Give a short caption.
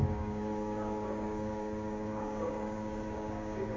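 Steady electrical hum inside a Shin-Keisei 8900 series commuter train car with no change in pitch, from the car's onboard equipment and air conditioning, with a few faint knocks.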